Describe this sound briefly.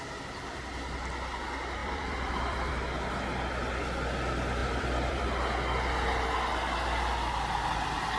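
Marcopolo Paradiso G8 1800 DD double-decker coach on a Mercedes-Benz diesel chassis driving slowly by.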